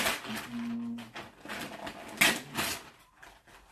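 Wrapping paper rustling and tearing in a series of short, crackly bursts as a gift is unwrapped.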